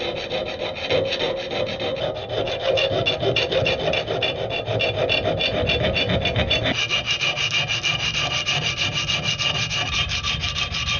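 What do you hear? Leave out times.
Hand file rasping back and forth across a small metal part held in a vise.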